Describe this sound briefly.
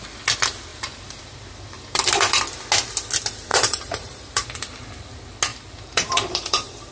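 A metal kitchen utensil clicking and tapping against a nonstick frying pan as bacon strips are lifted out and fresh strips laid in. The clicks come in scattered clusters of a few sharp taps each.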